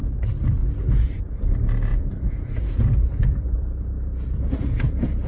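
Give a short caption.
1999 Audi A3's engine idling, heard inside the cabin, with several irregular sharp knocks. The knocks are the 'krak krak' clicking that the owner gets when pressing the brake pedal, which still comes after new brake pads.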